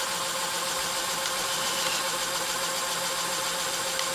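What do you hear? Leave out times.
Small electric motors of a Mould King 19002 building-block crane truck running steadily, driving its pneumatic pumps to build air pressure, a constant whirring hum with a few faint clicks.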